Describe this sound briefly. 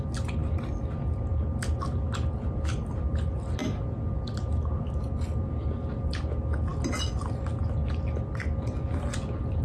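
A person chewing steamed cauliflower and collard greens close to the microphone, with soft crunches and wet clicks.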